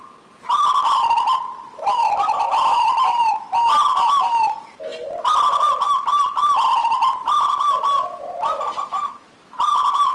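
Zebra dove (perkutut) singing: about six phrases of quick, staccato coos, each one to two seconds long, separated by short gaps.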